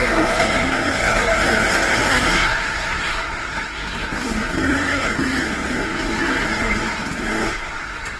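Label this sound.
dirt bike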